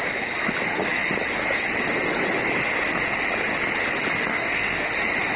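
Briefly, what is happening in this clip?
A small forest stream running, heard as a steady hiss, with a few faint clicks scattered through.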